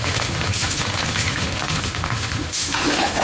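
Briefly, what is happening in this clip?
Spatula stirring and tossing fried rice in a stainless steel pan: irregular scrapes and clicks of the utensil against the pan over a light sizzle, with a steady low hum underneath.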